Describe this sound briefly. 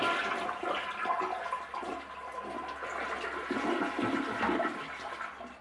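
Toilet flushing.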